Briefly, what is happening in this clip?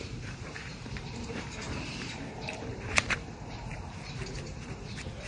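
A person chewing a mouthful of food close to the microphone, quietly.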